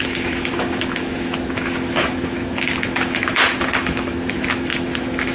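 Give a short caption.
Crinkling and rustling of plastic packaging as a sugar cookie mix and oven mitt set is handled, in short irregular bursts with a few sharp clicks, over a steady low hum.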